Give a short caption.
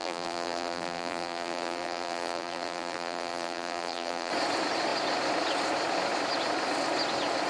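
Steady rural outdoor ambience: a continuous high insect drone with frequent short bird chirps over it.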